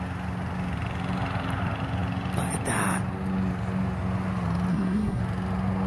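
Steady low hum of a running motor, wavering slightly in pitch, with a brief noisy burst about two and a half seconds in.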